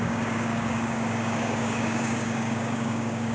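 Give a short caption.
Steady low mechanical hum with an even hiss underneath, unchanging throughout.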